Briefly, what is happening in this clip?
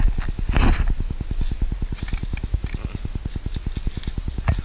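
Footsteps of a person walking steadily on a dirt trail, a rhythmic clip-clop of small knocks, with a few sharper knocks now and then.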